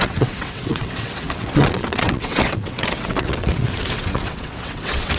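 Crinkling and rustling of white packing wrap as it is pulled open and handled, in irregular crackles, with the loudest crinkles around the middle.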